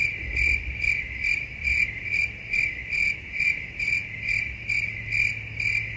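A cricket chirping in an even rhythm, about two to three chirps a second, over a low steady hum.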